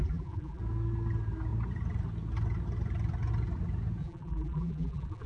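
Diesel engines running steadily: a Swaraj 744 FE tractor's three-cylinder diesel pulling a trolley forward, with a JCB backhoe loader's engine running alongside.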